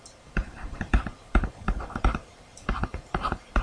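Pen stylus tapping and clicking on a tablet screen while handwriting: a string of irregular sharp ticks.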